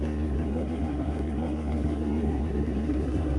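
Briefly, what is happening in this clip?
Suzuki Pro Street drag motorcycle engine idling steadily, with a rapid, even pulse and no revving.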